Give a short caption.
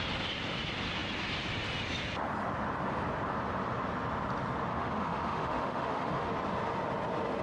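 Italo high-speed electric train passing at speed: a steady rush of wheels and air, with a high whine that slides down in pitch as it goes by. The sound changes abruptly several times between passes.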